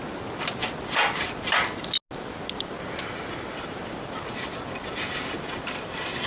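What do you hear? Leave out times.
Handling noises from a Macintosh Classic's logic board and its metal chassis: sharp clicks and knocks.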